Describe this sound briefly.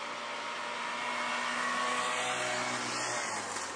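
Road traffic going by: a lorry's engine passes close.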